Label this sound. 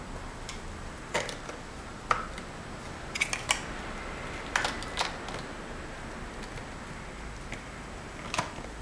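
toy bricks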